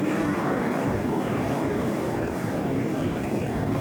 tondatei.de: palma de mallorca, la seu, atmo, kirche - tondatei.de: aplma de mallorca, la seu, atmo, kirche
kirche kathedrale hall
Palma, Spain